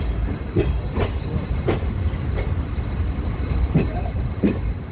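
A moving train's wheels clacking over rail joints, with a steady low rumble underneath, heard from the open coach doorway. There are about half a dozen sharp knocks at uneven spacing, some in quick pairs.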